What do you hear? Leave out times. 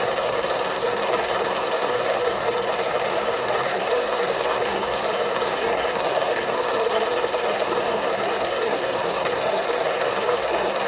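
8mm film projector running: a steady mechanical whir with a constant hum.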